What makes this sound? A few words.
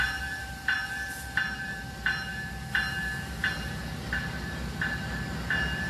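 locomotive bell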